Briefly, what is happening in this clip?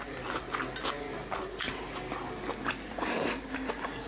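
Close-miked chewing of a spicy pork-sausage and crisp lettuce salad: repeated wet crunches and mouth clicks.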